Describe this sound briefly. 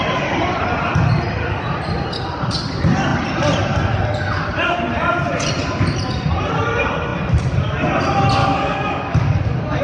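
Volleyball game in a large echoing gym: players' voices calling and talking indistinctly, with sharp smacks of the volleyball being hit or bounced and short high squeaks of sneakers on the hardwood floor.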